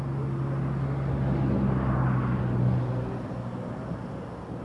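A motor vehicle's engine hum, steady and low, swelling about two seconds in and then fading away a little past three seconds.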